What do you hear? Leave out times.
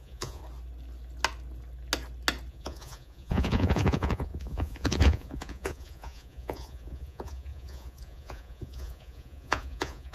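Scattered light clicks and taps of kitchen or table handling.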